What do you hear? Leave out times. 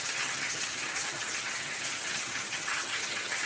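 Steady rain falling: an even hiss of many small drops, with scattered sharper drop ticks throughout.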